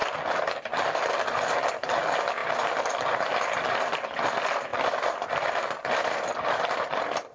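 Poker chips clattering as they are shaken and mixed in a bucket before one is drawn: a dense, continuous rattle of many small clicks that stops abruptly near the end.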